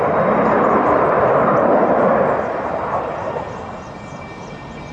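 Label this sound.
train horn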